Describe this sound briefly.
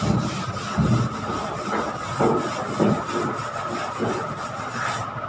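Chalkboard being erased: a duster rubbing across the board in repeated, uneven strokes.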